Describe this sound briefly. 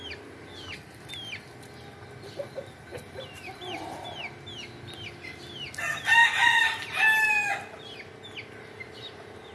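Backyard chickens.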